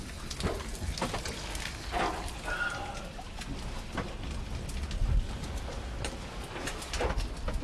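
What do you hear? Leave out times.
Wind buffeting the microphone in a sailing yacht's cockpit at sea, with scattered clicks and knocks from the boat's gear.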